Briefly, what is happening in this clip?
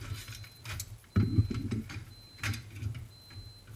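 Steel blacksmith tongs and tools clinking and rattling while blades are handled in the forge, over a low steady rumble.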